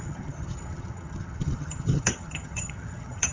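Handling noise from steel connecting rods and aluminium pistons being picked up and moved on a concrete floor: a few low bumps and scrapes, with two or three short metallic clicks in the second half.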